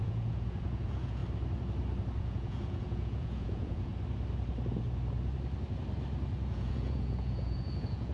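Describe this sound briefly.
Steady, low engine noise from a truck loaded with acacia logs climbing a muddy forest track, mixed with the engine of the vehicle following close behind.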